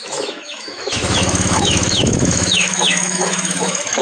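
Honda Vario 125 scooter engine starting about a second in and then running steadily, with short falling bird chirps over it; it stops abruptly at the end.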